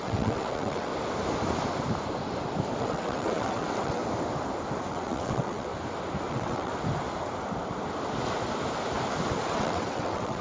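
Small waves washing onto a sandbank, with steady wind on the microphone and a few gusts buffeting it at the very start.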